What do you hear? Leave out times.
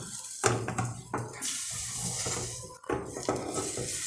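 Egg-soaked bread frying in an aluminium pan, sizzling, with a metal spoon scraping and knocking against the pan.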